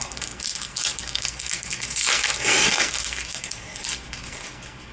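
Panini Chronicles football card pack wrapper being torn open and crinkled by hand, an irregular rustle that is loudest about two to two and a half seconds in.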